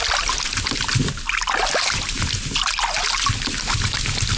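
Hands sloshing and rubbing together in lake water, being rinsed: a steady run of small splashes and drips.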